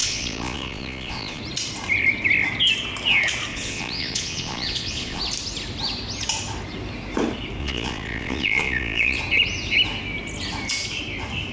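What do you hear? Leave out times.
Close-up chewing of crisp, unripe green mango slices.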